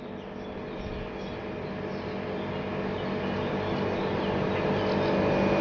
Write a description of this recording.
The beautiful train line between Benevento and Avellino in the rural area of Irpina is threatened to be shut down in October 2012. Also the line between Avellino and Rocchetta is facing its end. The closing of the rail lines is a part of a larger shut down of local public transport in the whole region of Campania. The recordings are from the train station of Altavilla and composed as an homage to the Benevento-Avellino -and Avellino-Rocchetta line. Recorded with a shotgun and a Lavalier microphone.